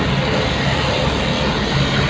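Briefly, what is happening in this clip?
Electric dog clippers with a number 7 blade running steadily while shaving a Shih Tzu's coat.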